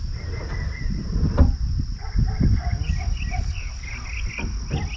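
A steady high insect drone, like crickets, under a low rumble and a few short bird chirps. The sound drops out briefly near the end.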